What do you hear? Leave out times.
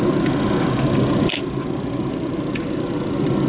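Hobby nippers snipping plastic model-kit parts off the runner.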